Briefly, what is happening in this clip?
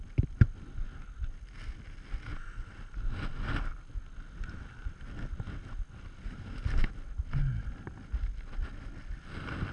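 Wind rumbling on an action camera's microphone, with rustling and irregular knocks as fishing gear and a bag are handled close to the camera.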